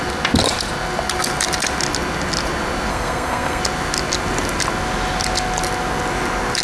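Small sharp clicks and handling noise from hand wiring work: an inline fuse holder being handled and a hand wire stripper/crimper worked on the cable, with one louder click about half a second in and a quick run of clicks near the end. A steady low hum sits underneath.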